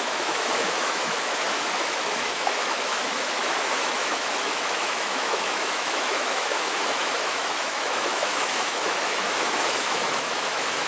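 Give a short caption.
Fast-flowing river rushing through rapids, a steady, unbroken roar of water.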